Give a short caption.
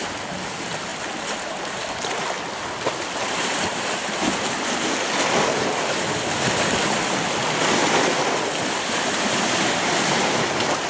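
Lake waves washing against a boulder-armoured shoreline.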